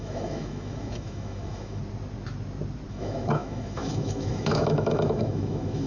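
Wrenches handled on a steel shaft and nut: a few faint ticks, then a sharp metal clink about three seconds in and a short run of clinks and rattles about a second later as a spanner and an adjustable wrench are fitted to the hex.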